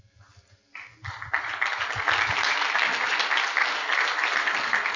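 Audience applause from a seated crowd. It starts about one and a half seconds in, after a near-silent pause, and carries on as steady clapping.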